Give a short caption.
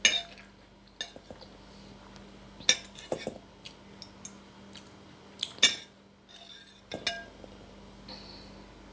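Close-miked eating of meatball soup: a metal spoon clinks and scrapes against the soup bowl now and then in sharp, briefly ringing knocks, with chewing in between.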